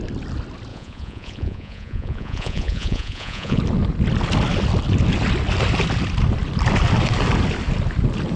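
Sevengill shark thrashing and splashing at the surface beside a kayak, with wind buffeting the microphone throughout. The splashing gets loud about three and a half seconds in and goes on for several seconds.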